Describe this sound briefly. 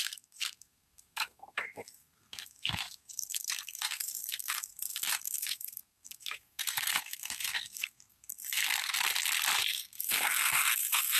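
Plastic shrink wrap being cut and peeled off a DVD case.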